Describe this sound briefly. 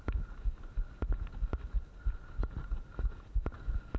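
Mountain bike rolling over a gravel track, heard through a body-mounted camera: a rough low rumble and rapid, irregular thumps as the bumps shake the camera, with a faint steady high whine underneath.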